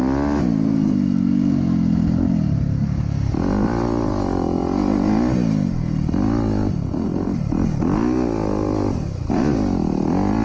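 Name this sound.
dirt bike engine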